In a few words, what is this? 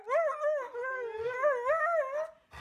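dog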